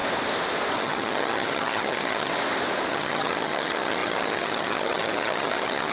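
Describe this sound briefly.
Shallow mountain brook rushing over pebbles and small riffles: a steady, unbroken rush of flowing water.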